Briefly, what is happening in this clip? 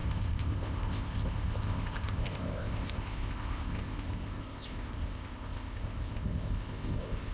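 Wind buffeting an action camera's microphone on a moving bicycle.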